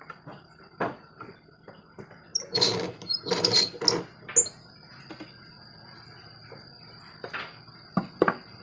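Scrapes and knocks of a wooden beam being shifted and set on a mortising machine's table by hand, its clamp handwheel being worked. There is a burst of scraping about two and a half to four seconds in, with a sharp high squeak at its end, and two sharp knocks near the end.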